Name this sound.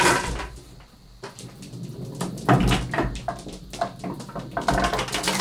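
marbles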